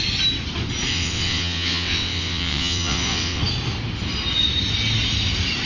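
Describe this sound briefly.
A long Union Pacific freight train rolling past, its cars making a steady low rumble while the wheels give off many short, high squeals and screeches on and off.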